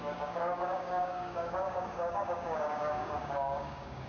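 An amplified voice carries over the venue's sound system, with several held, wavering notes.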